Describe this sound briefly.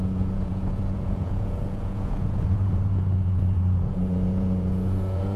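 Yamaha Tracer 900 GT's 847 cc inline-three engine with an Akrapovic exhaust under way. It pulls through a few short rises early.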